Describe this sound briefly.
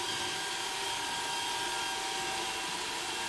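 iRobot Roomba Dirt Dog robot sweeper running on a bare wooden floor: its motors and counter-rotating brushes give a steady whir with a faint, steady whine on top.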